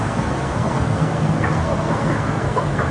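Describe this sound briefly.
Busy city street ambience: a steady rumble of passing traffic mixed with indistinct voices of passers-by.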